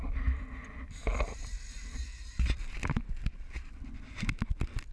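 Low wind rumble on the microphone aboard a boat, broken by a series of sharp knocks, several close together near the end.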